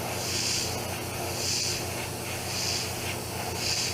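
Airbrush spraying thinned paint in light, short passes: a soft hiss that swells and fades about once a second.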